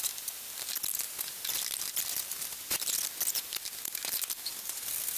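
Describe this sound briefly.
Horseshoe crabs being handled: irregular clicks, taps and scrapes of their hard shells against a wet table and against hands.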